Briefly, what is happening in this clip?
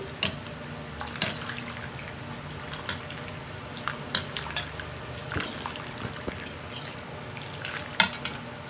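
A metal ladle and a wire-mesh strainer clinking and scraping against a stainless steel pot as boiled chicken feet are scooped out of the broth, with a few drips and small splashes of liquid. The clinks come irregularly, a couple of them sharper and louder than the rest.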